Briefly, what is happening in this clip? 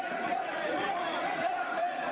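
Many people talking over one another in a large chamber, a dense babble of voices with no single speaker clear.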